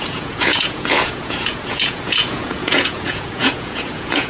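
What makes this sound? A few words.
card scraping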